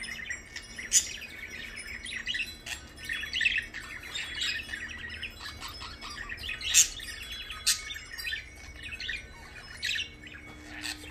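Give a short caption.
Blue budgerigar chirping and chattering: a long run of short, sharp, irregular chirps and squeaks.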